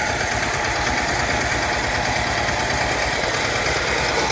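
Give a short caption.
Mini tractor's engine running steadily as the tractor drives along the crop rows pulling a spray boom.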